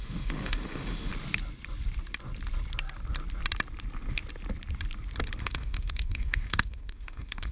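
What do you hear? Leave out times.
Wind buffeting a boat-mounted microphone and water rushing along the hull of a sailing canoe moving fast through a rain squall. Over it runs a dense patter of sharp ticks from spray and raindrops striking the camera.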